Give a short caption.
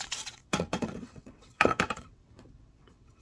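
Small handling noises while LED night lights are wiped clean with alcohol: a few short bursts of rustling and light clinking.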